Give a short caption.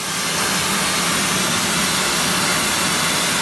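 Plasma cutter cutting steel plate.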